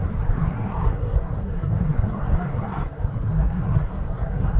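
Yamaha MT-07's parallel-twin engine running at a steady pace while the motorcycle is ridden, with no revving up or down.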